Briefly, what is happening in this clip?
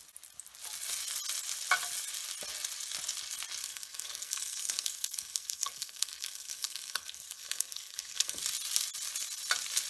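Egg omelette sizzling in hot oil in a non-stick frying pan, with scattered clicks and scrapes of a metal spatula against the pan as the omelette is folded and pressed.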